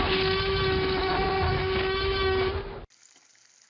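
A loud, steady horn-like blast held on one pitch for about three seconds over a low rumble, cutting off abruptly.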